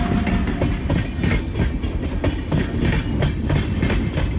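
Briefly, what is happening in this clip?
A WAP-7 electric locomotive passes at speed.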